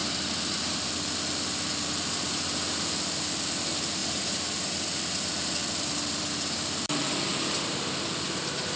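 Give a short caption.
Claas Arion 640 tractor running while it drives a Claas Rollant 454 round baler pressing chopped maize: a loud, steady engine and machinery noise.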